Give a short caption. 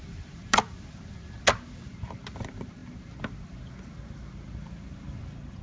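Fingers poking and pressing into a soft galaxy slime, making sharp pops.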